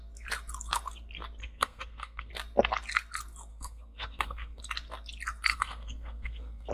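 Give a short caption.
Small frozen ice pieces being bitten and chewed close to the microphone: a continuous, irregular run of sharp crunches and cracks, with a few louder single snaps.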